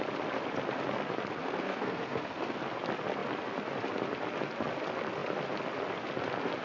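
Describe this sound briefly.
Rain falling steadily on forest leaves and rock: an even hiss.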